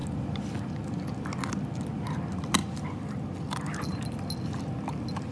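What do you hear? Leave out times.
Akita dog gnawing on a chew stick held between its paws.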